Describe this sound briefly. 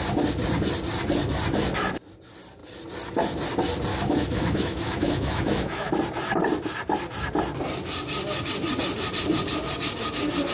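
Sandpaper rubbed by hand back and forth along a curved wooden table leg in quick scratchy strokes, wearing away the old finish.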